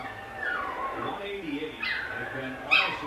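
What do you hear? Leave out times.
A dog whining: a few falling whimpers.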